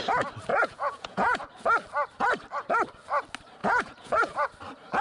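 A shepherd dog barking in quick, excited repetition, about two to three barks a second with a short break midway, as it leaps up at its handler during training.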